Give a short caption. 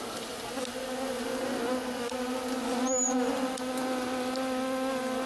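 Flying insects buzzing past, each buzz a hum that drifts up and down in pitch as it comes and goes, again and again, with a few faint ticks and clicks in between.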